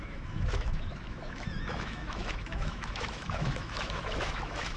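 Sea water splashing and lapping around a GoPro Max held at the surface by a swimmer, with irregular splashes from the swimming strokes and a couple of low thumps of water against the camera.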